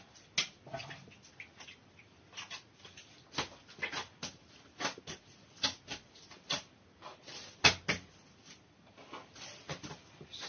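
Hands kneading bread dough in a large aluminium bowl: irregular short slaps and knocks as the dough is pressed, lifted and turned against the metal.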